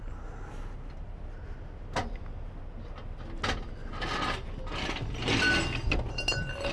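Metal clanks, clicks and rattles of a 2-ton aluminum floor jack and its loose handle being worked under a van, the handle missing its retaining pin. About five seconds in comes a cluster of sharper metal clinks, one ringing briefly.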